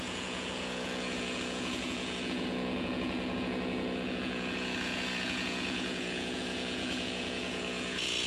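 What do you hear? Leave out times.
Two-stroke chainsaw running steadily at high revs, cutting through a Mexican fan palm trunk.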